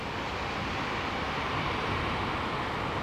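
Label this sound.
traffic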